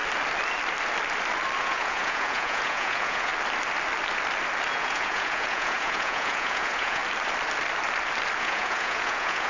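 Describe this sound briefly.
Large audience applauding steadily.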